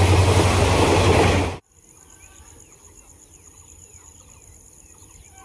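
Passenger train of ICF coaches running past at speed, loud, until the sound cuts off abruptly about two seconds in. After that there is quiet trackside ambience: a steady high insect drone with scattered bird chirps.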